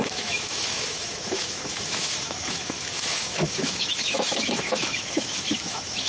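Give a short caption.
Green fodder stalks rustling and knocking as they are tossed and piled into a steel tractor trolley. The sounds come as scattered soft knocks.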